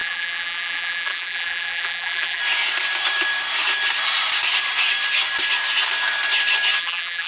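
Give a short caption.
Floor being wiped with a mop: repeated rubbing and scraping strokes with a few sharp knocks, over a faint steady high tone.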